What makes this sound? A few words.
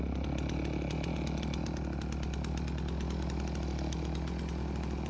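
chainsaw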